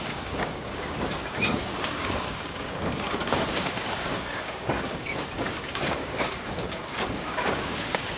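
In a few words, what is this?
wind noise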